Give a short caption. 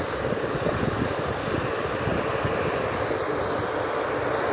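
Water-well drilling machinery running steadily while a jet of water and air gushes up out of the freshly drilled borehole, a continuous mix of engine hum and rushing water.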